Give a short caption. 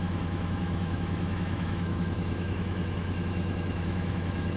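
Mercedes-Benz OM 936 six-cylinder turbo diesel of a Citaro C2 LE city bus idling steadily with the bus at a standstill, a rough, rattly idle.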